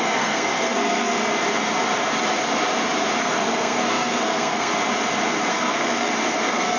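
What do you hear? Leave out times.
Vacuum cleaner motor hum mixed with white noise, running steady and unchanging as one continuous hiss with a faint whine in it.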